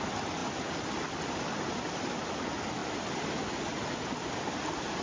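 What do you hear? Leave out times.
River water rushing steadily over rocks.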